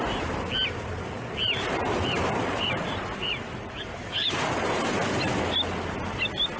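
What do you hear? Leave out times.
A flock of South American terns calling.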